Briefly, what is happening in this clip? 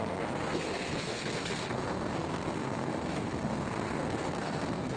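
Train running past close by.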